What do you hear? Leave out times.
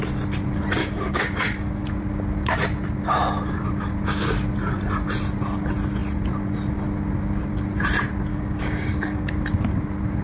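Close-up eating sounds of a man chewing cooked pig's-head meat pulled off the bone by hand: wet chewing, smacking and short sharp clicks scattered through, over a steady low hum.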